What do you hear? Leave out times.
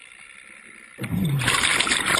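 Underwater gurgling picked up by the camera.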